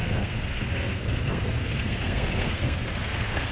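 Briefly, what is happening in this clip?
Mountain bike ridden fast over a dirt and gravel trail, heard from a handlebar-mounted camera: wind buffets the microphone with a steady low rumble, over tyre noise on the loose surface and scattered knocks and rattles from the bike on rough ground.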